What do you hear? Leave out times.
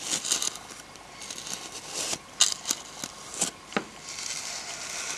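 Bristles of a brush stroking across the microphone as a thin face mask is painted on, in soft scratchy swishes, with a few light clicks and taps between the strokes.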